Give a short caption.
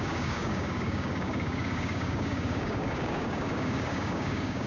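Engine hum and road noise heard from inside a vehicle driving through town traffic.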